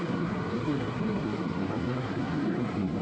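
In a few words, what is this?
jet engine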